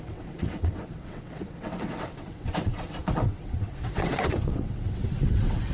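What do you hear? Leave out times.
A kitten's claws scratching and scrabbling on a cardboard scratcher box.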